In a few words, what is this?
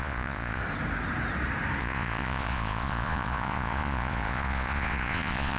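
traffic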